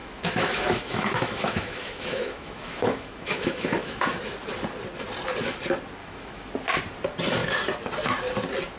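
Cardboard product box being handled and turned over to empty it: irregular rustling and scraping with scattered light knocks, the sharpest about two and a half seconds in.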